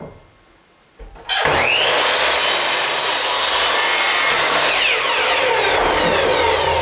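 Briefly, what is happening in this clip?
Wooden boards knocked and slid about on a Porter-Cable miter saw's table.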